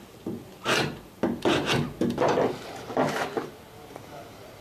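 A wood chisel used as a scraper, rasping in a series of short strokes across the rebate of a wooden boat stem to take out high spots so the plank end will sit flat. The strokes stop after about three and a half seconds.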